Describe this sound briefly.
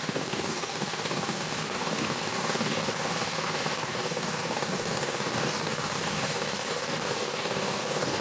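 Tractor engine running steadily and loudly close by, with a fast, even pulsing beat that does not let up.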